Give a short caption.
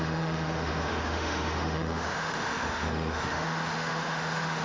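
RC airplane's motor and propeller droning at steady throttle, heard from on board.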